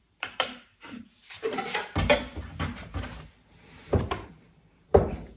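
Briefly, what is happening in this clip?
Dull thuds and knocks of pizza dough being handled on a worktop: a lump pressed and worked against the surface and set down on a glass kitchen scale. About six separate knocks.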